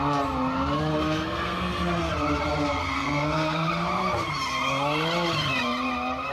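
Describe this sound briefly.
A car doing donuts.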